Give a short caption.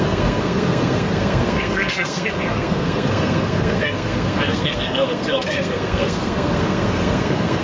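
Steady flight-deck noise of a Boeing 757-200ER taxiing after landing: engines at taxi power with cockpit air and equipment noise.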